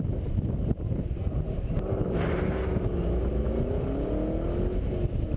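Car engine heard from inside the cabin during an autocross run, pulling hard from the start. Its pitch climbs for a few seconds, then drops back about four and a half seconds in, over a heavy low road and wind rumble.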